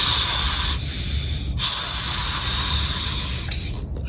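A person blowing hard through a bendy drinking straw to inflate a balloon: two long hissing breaths, with a short pause for an inhale about a second in.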